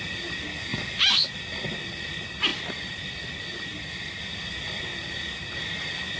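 Steady chorus of night insects, with two short high cries from a newborn baboon, about one and a half and two and a half seconds in.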